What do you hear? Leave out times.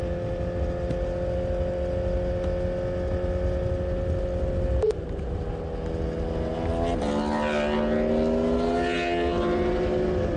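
BMW S1000R's 999 cc inline-four with an Akrapovic full exhaust, heard from on the bike.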